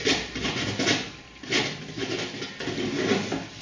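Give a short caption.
Steel palette knife scraping and spreading thick oil paint across a canvas.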